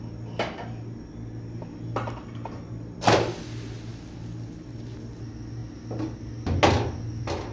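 An iron tawa knocking and clattering against a gas stove's burner grate over a steady low hum. The loudest knock comes about three seconds in and is followed by a brief hiss, and another loud knock comes near the end.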